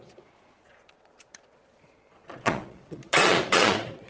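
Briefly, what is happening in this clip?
Cordless drill-driver running in short bursts as it drives in the two screws holding a tumble dryer's lid to its rear panel.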